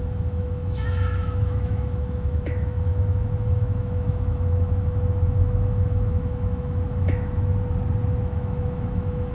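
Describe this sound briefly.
Low, steady rumble of distant road traffic.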